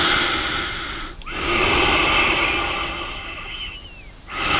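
A person breathing slowly and deeply, each breath in or out a long rush of air lasting about two seconds, with short pauses between them.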